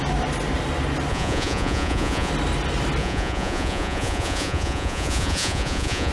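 Volvo B8RLE single-deck bus's engine and running gear heard from inside the saloon near the rear: a steady low drone as the bus runs. There is a brief click about five seconds in.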